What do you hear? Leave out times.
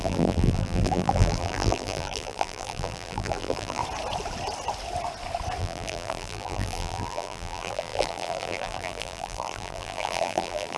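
Canoe being paddled: water swishing and lapping around the hull.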